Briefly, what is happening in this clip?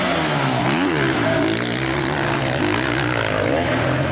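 Several 500 cc motocross bikes racing, their engines revving up and down over and over as the riders work the throttle through turns and jumps.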